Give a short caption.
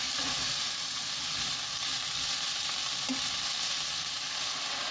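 Julienned balloon flower root (doraji) sizzling in hot oil in a nonstick frying pan while being stirred and tossed with wooden spatulas. A steady hiss.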